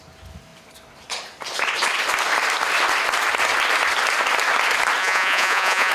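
Audience applauding, breaking out about a second in and then holding steady.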